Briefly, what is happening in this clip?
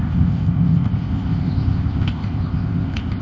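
Pliers snipping and twisting wire on a wire-mesh fish trap.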